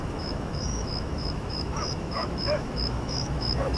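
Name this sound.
insect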